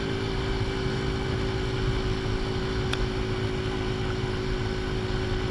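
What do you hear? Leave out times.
AJS Tempest Scrambler's single-cylinder engine running at a steady cruising speed, its note holding level, with constant wind rush.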